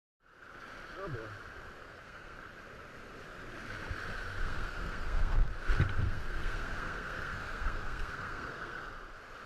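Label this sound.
river rapids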